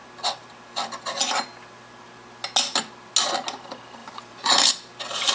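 Metal parts of a T3/T4 turbocharger clinking and scraping as the housing and clamp pieces are handled and lined up by hand. A string of short clinks, the loudest and longest about five seconds in.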